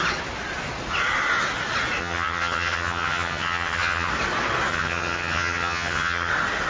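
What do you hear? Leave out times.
Birds calling over and over with harsh, rough calls.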